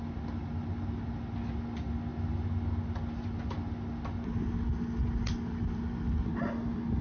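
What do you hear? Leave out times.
Steady low hum and rumble of background room noise, with a few light clicks.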